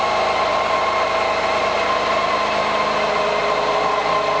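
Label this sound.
motorcycle engine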